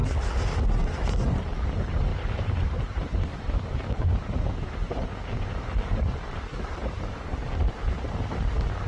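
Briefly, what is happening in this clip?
Strong wind buffeting the microphone in gusts, over the wash of choppy waves on the shore.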